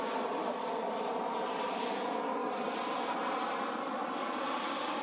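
Turbine engine of a radio-controlled F-2A scale model jet running in flight: a loud, steady jet rush with a whine layered over it.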